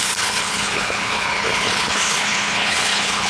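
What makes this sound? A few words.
pressure washer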